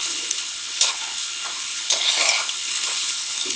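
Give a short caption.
Cauliflower pakoras deep-frying in hot oil with a steady sizzle. Now and then a metal slotted spoon clicks against the pan as the fritters are turned.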